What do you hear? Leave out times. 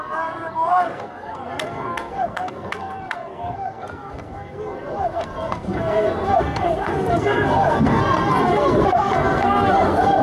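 Football stadium crowd.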